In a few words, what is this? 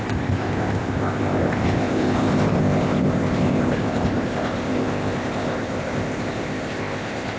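ocean waves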